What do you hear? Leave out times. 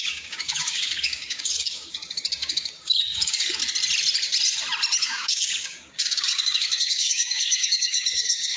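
A flock of budgerigars chattering.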